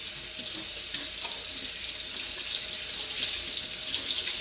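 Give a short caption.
Kitchen faucet running into a stainless steel sink, with water splashing over hands as soap lather is rinsed off.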